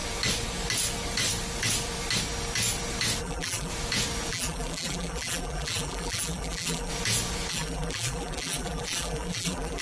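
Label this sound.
hammer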